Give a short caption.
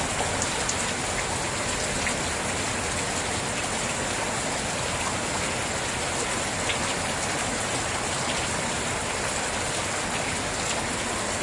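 Steady, even rain, with occasional single drops ticking close by.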